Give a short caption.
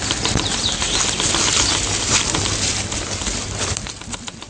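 Walking along a forest dirt track: footsteps and rustling through vegetation.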